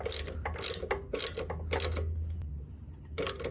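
Hand ratchet wrench clicking in strokes about twice a second while tightening a bolt. It pauses briefly, then makes two more strokes near the end.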